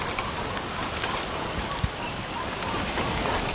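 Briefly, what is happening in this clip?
Outdoor field ambience: a steady hiss with a few soft knocks and faint, short, high chirps repeating through it.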